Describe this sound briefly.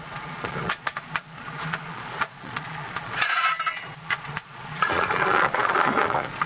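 Fire burning in the open firebox of a 7¼-inch gauge live-steam locomotive while it is being lit, a rushing noise with many clicks and knocks from the fire being tended.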